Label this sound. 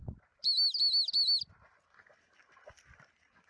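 dog whistle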